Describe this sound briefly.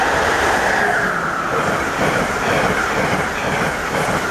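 Amtrak passenger train of Amfleet coaches passing through the station at speed on snow-covered track.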